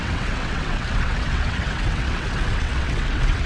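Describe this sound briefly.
Small public fountain splashing steadily, water from its jets and spouts falling into a shallow stone basin, with a low rumble underneath.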